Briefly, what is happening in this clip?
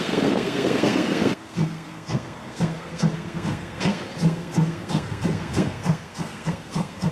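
Narrow-gauge steam tank locomotive working, with rhythmic chuffing and clatter as it moves.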